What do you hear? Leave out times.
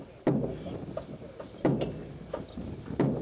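Boots of a squad of drill recruits marching in step.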